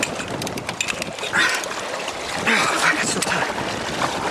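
Steady rush of sea and wind at the stern of a sailing boat under way, with a few faint clicks and two louder bursts of sound about one and a half and three seconds in.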